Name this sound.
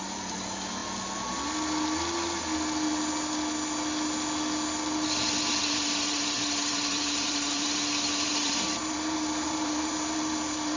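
lathe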